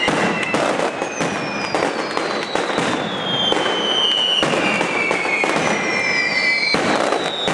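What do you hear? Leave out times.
Mascletà firecrackers, strings of tracas and masclets hung on cords, going off in a dense, continuous crackle of bangs.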